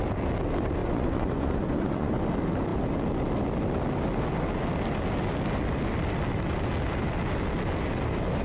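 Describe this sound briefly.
Steady freefall wind rushing over a skydiving camera's microphone, a loud, even noise.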